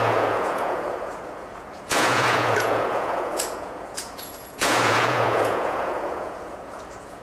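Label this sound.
pistol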